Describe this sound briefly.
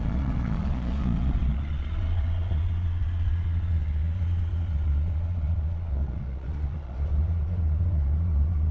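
2006 Ford F750 medium-duty truck's diesel engine idling with a steady low rumble.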